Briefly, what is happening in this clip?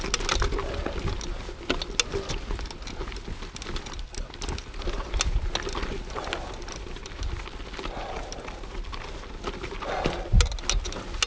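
Mountain bike riding over rough dirt singletrack: tyres rolling on dirt and stones, with the bike rattling and clattering over bumps in many sharp, irregular knocks.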